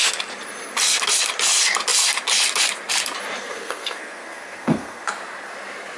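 Paper towel crinkling and rustling in a series of short bursts as a hand handles and folds it, followed by a single soft thump about four and a half seconds in.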